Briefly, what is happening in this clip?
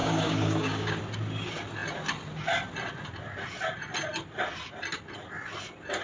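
Hand-turned boring tool cutting the new bush in the steering spindle bore of a Mahindra 575 DI tractor's front axle: irregular rasping metal scrapes and clicks as the handle is worked round.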